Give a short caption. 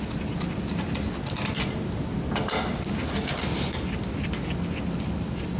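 Small clicks and light metallic taps as hydraulic tube fittings and their nuts are handled and threaded back onto the pump's tubing.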